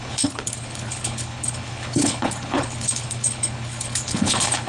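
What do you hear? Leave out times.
A dog's metal collar tags jingling in short, irregular spells as it darts and pounces after a laser dot, with scuffs of its paws on carpet.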